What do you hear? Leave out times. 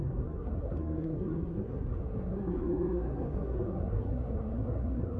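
Nissan GT-R's twin-turbo V6 pulling hard under acceleration out of a corner, heard from inside the cabin, its engine note rising steadily over a dense low road and tyre rumble.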